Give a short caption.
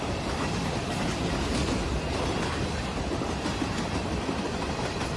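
Covered hopper grain cars of a fast freight train rolling past at speed: loud, steady rushing of wheels on rail.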